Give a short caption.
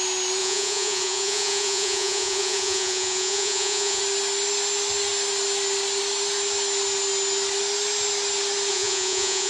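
Corded Dremel rotary tool running at high speed with a non-woven abrasive buffing wheel, buffing light rust off steel needle-nose pliers.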